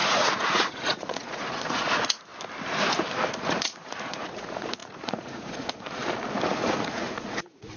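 Campfire crackling, with a rushing hiss that swells and fades. Near the end it drops off abruptly to a quieter background with one brief sharp sound.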